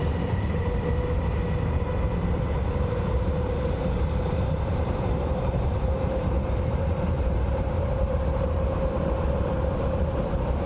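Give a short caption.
MTR East Rail Line MLR electric train heard from inside the carriage while accelerating. Its motor whine climbs steadily in pitch over a constant rumble of running noise.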